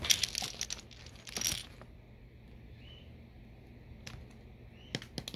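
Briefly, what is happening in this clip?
Plastic Lego bricks clattering and clicking against each other as they are handled, in two spells of rattling.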